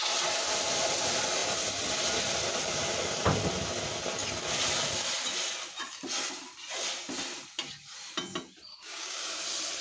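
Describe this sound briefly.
Water poured from a steel vessel into a hot aluminium kadai of freshly dry-roasted moong dal.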